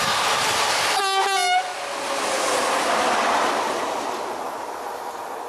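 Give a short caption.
A convoy of SNCF electric locomotives, two BB 26000s towing a BB 22326, passes at speed.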